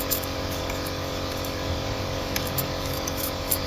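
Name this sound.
hand tools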